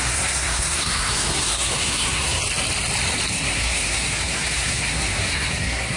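Small backyard pond waterfall spilling over rocks into the pond: a steady, even rush of splashing water.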